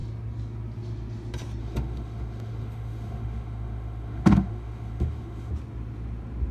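A single dull thump about four seconds in, with a few faint clicks, over a steady low hum.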